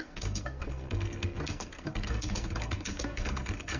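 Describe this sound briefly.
Typing on a computer keyboard: rapid, uneven keystroke clicks in runs.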